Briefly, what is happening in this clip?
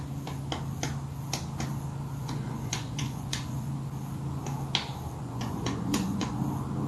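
Pileated woodpecker pecking at a tree trunk.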